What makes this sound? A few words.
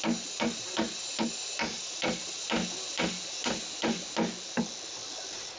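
hammer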